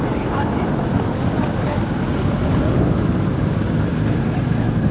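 Wind rushing over the microphone on a moving motorcycle, with the engine running underneath. The sound cuts off abruptly near the end.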